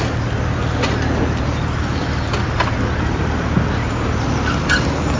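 Open-air car park ambience: a steady low rumble with a few faint scattered clicks.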